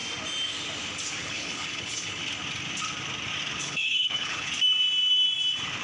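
Diesel engine of a mobile crane running close by as it moves along the street, with a vehicle horn sounding twice: a short blast about three and a half seconds in and a longer one about a second later.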